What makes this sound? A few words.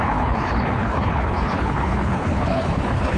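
background noise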